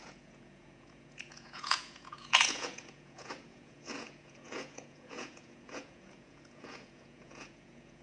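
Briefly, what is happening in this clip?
Close-up crunching and chewing of purple ube sweet potato chips.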